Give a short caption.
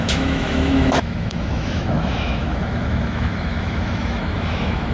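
Heavy diesel machinery running steadily, with sharp bangs and clanks.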